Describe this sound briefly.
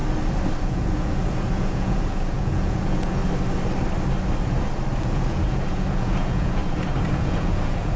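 Mack Granite snowplow truck heard from inside its cab while plowing: a steady, loud rumble of the diesel engine and drivetrain, mixed with the noise of the plow pushing and throwing snow.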